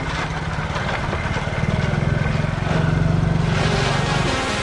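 Honda C90 step-through's small single-cylinder four-stroke engine running at steady speed while riding, with a hiss building near the end.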